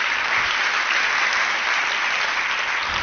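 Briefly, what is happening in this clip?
Conference audience applauding.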